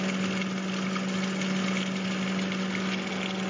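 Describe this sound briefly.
Food processor motor running steadily with a constant hum while it emulsifies aioli, olive oil being drizzled in a thin stream through the feed tube.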